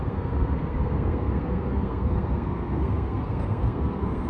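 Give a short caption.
Steady hum of highway traffic far below, an even wash of tyre and engine noise.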